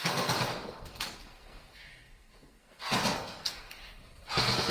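Three bursts of scraping, rustling noise. The first lasts about a second and the next two are shorter, coming about three and four and a half seconds in.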